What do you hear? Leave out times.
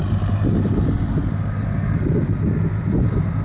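Farmtrac tractor diesel engine idling steadily.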